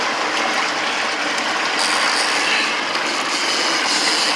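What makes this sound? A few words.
wind and water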